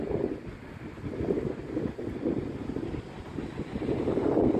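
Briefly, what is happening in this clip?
Wind buffeting the microphone in uneven gusts.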